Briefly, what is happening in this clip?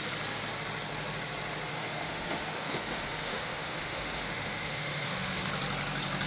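Diesel engine of heavy earth-moving machinery running steadily.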